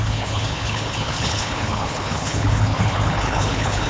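Steady low rumble of a Norfolk Southern diesel locomotive's engine approaching a grade crossing, mixed with road vehicle noise. A thin steady high tone joins near the end.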